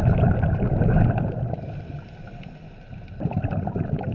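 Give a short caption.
Scuba diver's regulator breathing underwater.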